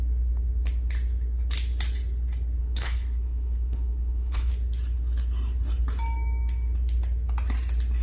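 Fingers crinkling and tugging at a small sealed test-kit packet, trying to tear it open by hand: irregular crackles and short tearing scrapes throughout.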